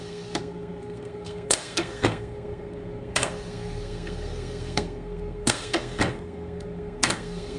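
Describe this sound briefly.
Hook-type toroid coil winder running through its winding cycle, pulling 25 AWG magnet wire through a small toroid core one turn at a time.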